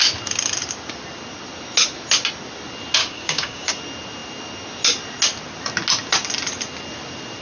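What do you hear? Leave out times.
A long-handled wrench tightening the cylinder-head bolts on a Holden Ecotec 3.8-litre V6.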